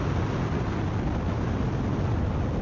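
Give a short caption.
Steady, loud wind rush on a helmet-mounted camera's microphone while a motorcycle is ridden at road speed, with the bike's engine running underneath.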